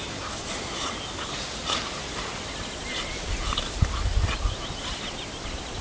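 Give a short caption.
Puppies play-fighting, with a few short low growls and grunts among faint scuffling.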